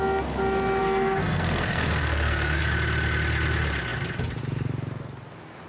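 Vehicle horn sounded twice, a short toot then a longer one, followed by engine and tyre noise that swells and then fades as a police jeep drives up and stops. A single thump comes about four seconds in.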